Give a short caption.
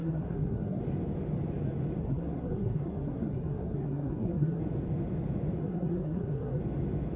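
Steady in-flight cabin noise of a Boeing 737-800, heard from a window seat over the wing: a deep, even roar from its CFM56-7B engines and the airflow.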